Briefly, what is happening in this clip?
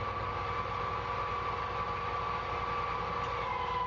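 Metal lathe running under power while set up for thread cutting.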